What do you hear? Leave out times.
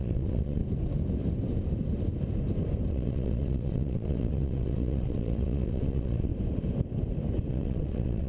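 Rushing wind buffeting the microphone of a camera mounted on a hang glider in flight: a steady low rumble.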